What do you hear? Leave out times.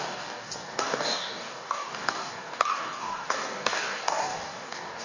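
Pickleball paddles striking a hard plastic ball in a rally at the net.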